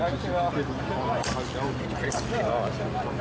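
Two sharp clicks of golf balls being struck by clubs, a louder one near the middle and a weaker one about a second later, over indistinct background voices.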